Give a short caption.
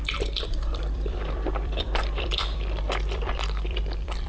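Close-miked chewing and wet mouth sounds of someone eating thin-skinned steamed buns (baozi) filled with chive, egg, glass noodles and wood ear mushroom, with frequent sharp, irregular clicks and smacks. A faint steady low hum runs underneath.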